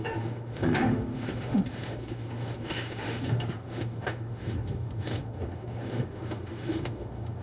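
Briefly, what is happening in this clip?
Scattered knocks and clatter of cardboard cargo boxes being shifted and stacked in a truck's cargo bay.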